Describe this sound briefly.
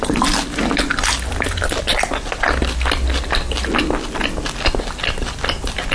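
Crisp crust of deep-fried round cakes crackling and crunching as they are handled and torn apart by hand, close to a clip-on microphone.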